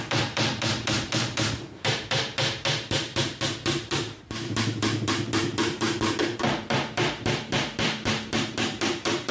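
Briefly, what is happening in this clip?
Claw hammer nailing a plywood cabinet panel.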